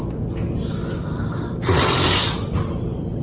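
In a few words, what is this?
aerosol spray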